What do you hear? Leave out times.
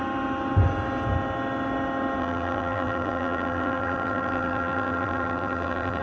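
Takisawa TC-20 CNC lathe running under power: a steady machine hum with several whining tones held level.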